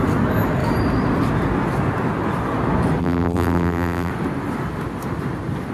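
Steady city street traffic noise from cars on a nearby road, easing off slightly in the last couple of seconds.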